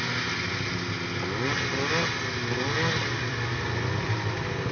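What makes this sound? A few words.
snowmobile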